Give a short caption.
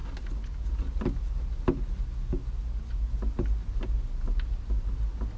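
Scattered light knocks and scrapes of a hand unscrewing a motorcycle's sump drain plug over a plastic drain tray, over a steady low rumble.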